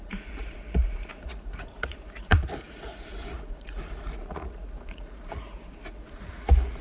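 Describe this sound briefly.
Close-miked eating: chewing and mouth sounds, with a metal fork scraping and tapping against a takeout container, and several sharp knocks scattered through.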